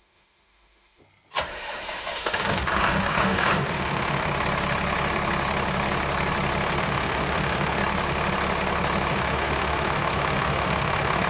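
Cummins 5.9 ISB inline-six diesel starting: the starter cranks it for about a second, it catches and revs up, then settles into a steady idle. It starts a little rough, which the owner puts down to air in the injectors.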